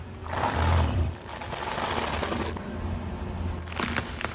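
Car rolling slowly over asphalt: a rushing tyre noise with a low engine rumble, loudest about a second in, fading after nearly three seconds. Near the end, a short run of sharp crackles as the tyre meets grit or a packet on the road.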